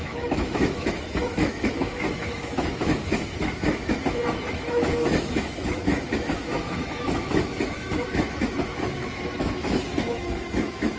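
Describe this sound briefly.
Electric commuter train passing close by.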